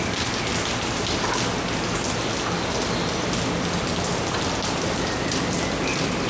Waldparkdamm, Mannheim, Deutschland - Am Rhein bei Starkregen
Rhein, starker Regen, Binnenschiff, Halsbandsittich, Urban